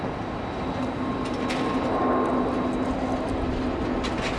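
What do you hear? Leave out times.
Airbus A330-200 airliner's jet engines at takeoff power.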